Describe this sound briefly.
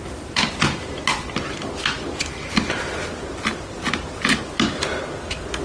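A small hand screwdriver working screws out of a plastic radio casing and circuit board: irregular sharp clicks and ticks of metal on screw heads and plastic.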